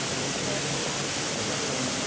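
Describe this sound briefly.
Sprinkler system spraying water mist in a steady hiss, with faint voices of onlookers underneath.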